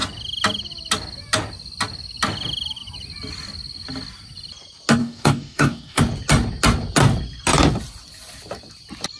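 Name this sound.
tool strikes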